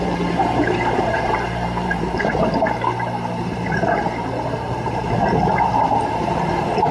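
Scuba diver's exhaled breath bubbling out of the regulator, a long gurgling stream of bubbles, with the hiss of the next inhale through the regulator starting at the very end. A steady low hum runs underneath, the engine noise of motorboats passing overhead.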